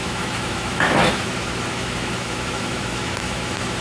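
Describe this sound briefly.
A knife clicking against a cutting board in short, irregular taps as food is cut.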